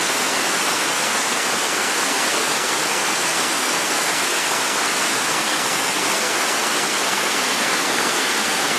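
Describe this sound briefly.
Waterfall pouring steadily over terraced travertine cascades: a constant, even rush of falling water.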